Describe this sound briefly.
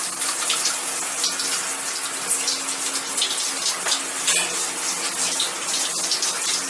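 Handheld shower head spraying water onto a rack of metal rods, rinsing it down.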